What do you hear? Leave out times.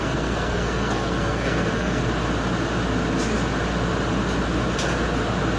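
Nippon Sharyo light-rail car running steadily along street track, heard from inside its cab: a constant rumble of wheels and drive.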